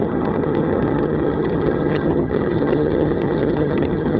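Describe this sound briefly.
Steady rush of wind and road noise on a bicycle-mounted camera's microphone, riding at about 40 km/h.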